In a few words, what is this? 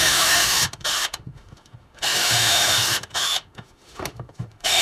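cordless drill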